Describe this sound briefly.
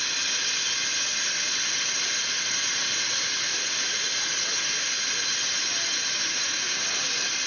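Narrow-gauge steam locomotive letting off steam in a loud, steady hiss, with no chuffing.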